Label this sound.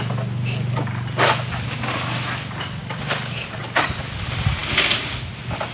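pole sickle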